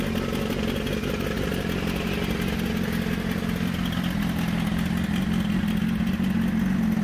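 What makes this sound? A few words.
motorcycle engine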